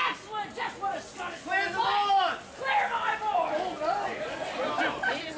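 People talking and calling out, with crowd chatter.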